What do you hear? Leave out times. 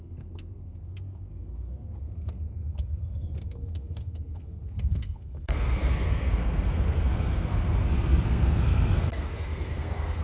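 Jet airliner engines.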